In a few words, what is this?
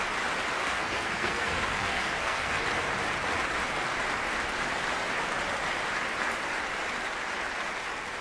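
applause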